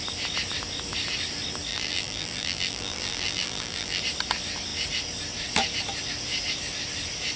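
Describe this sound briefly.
Steady high-pitched chorus of night insects such as crickets, trilling without a break. It is crossed by a few short clicks.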